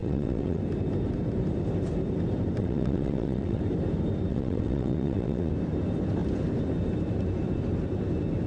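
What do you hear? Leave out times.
Airbus A320 cabin noise heard from a window seat over the wing: a loud, steady rumble of the jet engines and rolling as the airliner lines up and begins its takeoff roll. A few faint knocks come from the wheels.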